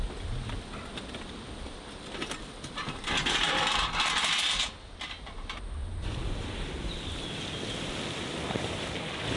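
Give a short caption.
Ash and coals clatter as they are tipped out of a small metal fire pit onto the ground.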